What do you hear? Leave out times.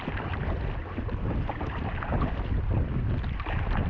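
Strong wind buffeting the microphone in a low rumble, with water splashing and slapping irregularly around an Intex Challenger K1 inflatable kayak.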